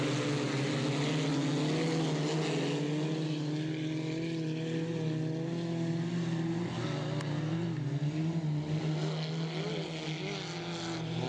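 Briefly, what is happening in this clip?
Several autocross race cars' engines running hard at once as they race on a dirt track, their pitches rising and falling in overlapping sweeps as each accelerates, lifts off and shifts gear.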